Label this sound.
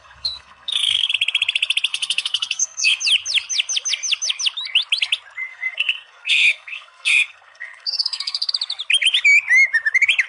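songbird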